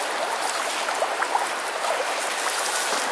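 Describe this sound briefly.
Steady trickle of a shallow stream, with scattered light clicks and rustles as a cast net is shaken out and untangled.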